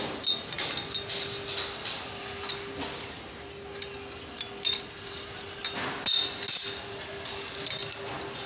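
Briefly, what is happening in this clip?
Steel scaffolding couplers and a spanner clinking and knocking against a steel tube and against each other while the couplers' bolts are worked.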